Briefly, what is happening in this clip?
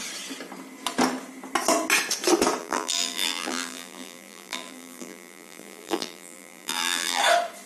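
Metal spoon clinking and scraping against a pressure cooker and a steel plate while boiled raw tamarind pods are scooped out: irregular clinks with a few longer scrapes.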